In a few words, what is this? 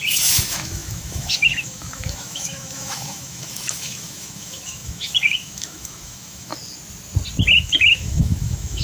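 bird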